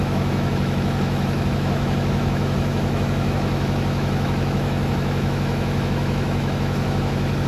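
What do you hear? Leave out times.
A motor vehicle's engine running steadily.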